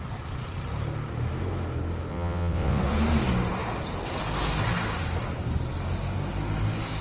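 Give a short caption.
Fiat 126p's small air-cooled two-cylinder engine revved hard through a slalom, rising in pitch as it accelerates and dropping back as it lifts off for the turns.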